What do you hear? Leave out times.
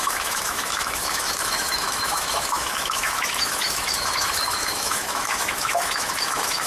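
A thin stream of water pouring steadily into water in a dark basin: a continuous splashing trickle with many small plops.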